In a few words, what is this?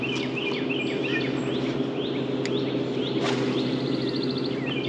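bird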